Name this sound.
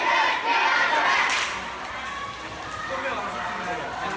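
voices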